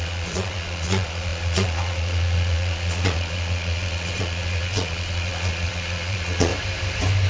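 A steady low hum with faint scattered clicks and knocks.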